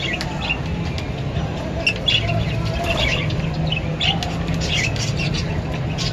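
A flock of lovebirds chirping: many short, high calls, sparse at first and coming thick and fast after a couple of seconds, over a steady low hum.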